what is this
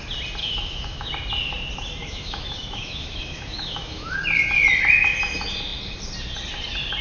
Soundscapes > Nature
250418 11h59 Gergueil West forest Wood Pecking bird
Subject : Heard this sound in the forest, I was wondering if it was someone out there hamering something or whatnot. It surly was a bird Date YMD : 2025 04 18 11h59 Location : Gergueil France. Hardware : Tascam FR-AV2, Rode NT5 ORTF Weather : Half clear half cloudy, mostly on the cloudy side. Processing : Trimmed and Normalized in Audacity. Probably some fade in/out.
Tascam, field, FR-AV2, cote-dor, country-side, countryside, ORTF, bugs, rural, france, Bird